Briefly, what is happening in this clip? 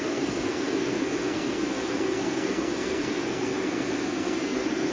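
Steady, loud drone of a subway train standing at the platform with its doors open, its equipment and air conditioning running. The sound is unbroken, with no rise or fall.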